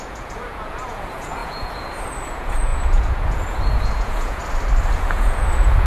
Hohenkammer, 德國 Germany - In the woods
In the woods, Birdsong